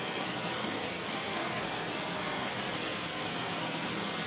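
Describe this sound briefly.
Propane torch flame burning with a loud, steady hiss as it heats a copper model locomotive boiler for silver soldering the staybolts.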